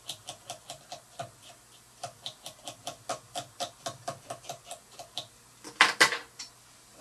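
A comb or dubbing brush stroked quickly and evenly through a spun dubbing loop of fur and flash on a fly-tying vise, making rapid ticks about five a second. The ticks stop about five and a half seconds in and are followed by one brief, louder rustle.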